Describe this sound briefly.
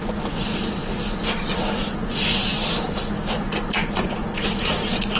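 Biting into and chewing a sweet-potato-cube-coated mozzarella corn dog.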